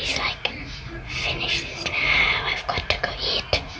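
A person whispering softly and indistinctly, with a few small, sharp clicks of clay beads and a wire hoop being handled.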